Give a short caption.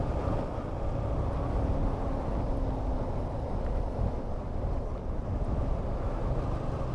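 Yamaha MT-15 motorcycle riding along, its single-cylinder engine running steadily under heavy wind rush on the rider's microphone.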